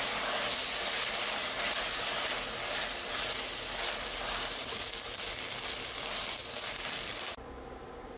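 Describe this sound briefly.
Sliced onions frying in hot oil in an enamelled cast-iron pot.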